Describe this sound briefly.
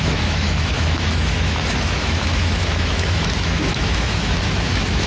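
Steady rain falling on a pond's surface: an even hiss with a constant low rumble underneath and a few faint sharp ticks of drops.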